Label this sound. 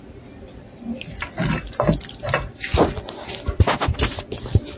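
pasta stirring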